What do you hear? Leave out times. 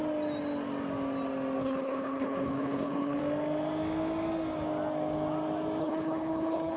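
VW Golf Mk3 engine held at high revs in a burnout, with its tyres spinning and squealing.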